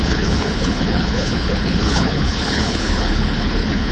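Steady low rumble of a city bus, heard from inside the passenger cabin.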